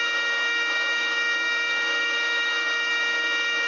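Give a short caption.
Steady electrical hum and whine made of several fixed tones over faint hiss.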